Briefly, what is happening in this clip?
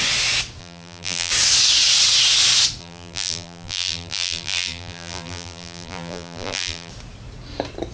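Aerosol can of Griot's Garage Foaming Tire Cleaner spraying foam onto a tire.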